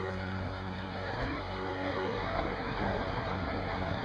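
Steady rush of water and wind as an inflatable float is towed at speed across a boat's wake, with a low steady hum underneath.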